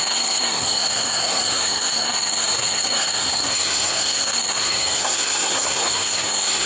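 Crickets trilling: a steady, high-pitched insect chorus that keeps going without a break.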